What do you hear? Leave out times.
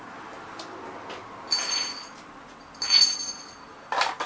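Cowboy boots stomping on vintage radio vacuum tubes on a concrete floor.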